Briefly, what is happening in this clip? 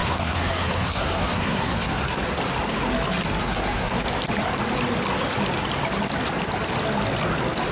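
Water steadily welling up from a stone spout into an open-air stone bath and spilling over its rim onto the slate deck, a continuous pouring and trickling.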